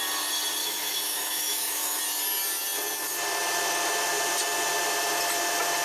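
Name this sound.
table saw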